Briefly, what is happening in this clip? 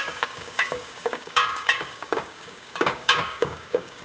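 Onion, garlic and small dried shrimp (hibe) sautéing in oil in a stainless steel pot with a faint sizzle, while a spoon stirs them and knocks and scrapes against the pot.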